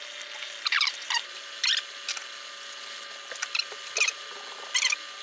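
A series of short, high-pitched squeaks, about eight of them, some sliding down in pitch, as the plywood bow panel is pushed and shifted against the boat's wooden stem and clamps. A faint steady hum lies under them.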